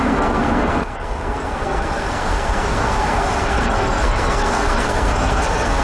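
Tyre and wind noise of a Mercedes-Benz GLC F-CELL fuel-cell electric SUV driving on a road, a steady rushing with no engine sound. It drops abruptly about half a second in, then builds gradually.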